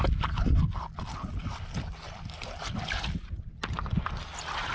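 Gloved hand digging among beach cobbles, the rounded stones clacking and scraping against each other in wet sand and shell, in a string of irregular knocks.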